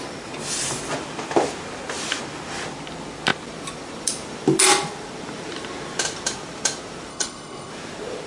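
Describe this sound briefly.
Scattered metallic clicks and clinks as metal parts and tools are handled on a Pfaff 1245 industrial sewing machine, such as a slide plate being set onto the machine bed. The clicks come at uneven intervals.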